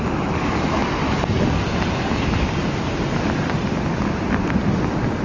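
Thunderstorm wind blowing steadily and buffeting the microphone.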